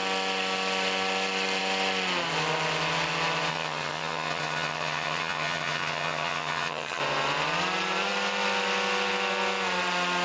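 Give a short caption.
Remote-control blimp's propeller motors running close by with a steady whine, the pitch stepping up and down several times as the throttle changes.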